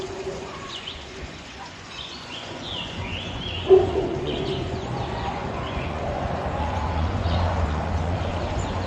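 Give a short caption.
Black swans calling: about a dozen short, tuneful calls spread through the stretch, with high bird chirps and peeps throughout.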